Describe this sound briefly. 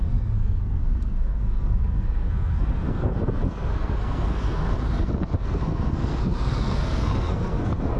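Road noise from a vehicle driving through city traffic.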